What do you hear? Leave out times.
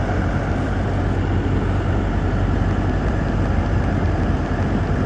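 Truck engine running steadily, a low even hum with no change in speed.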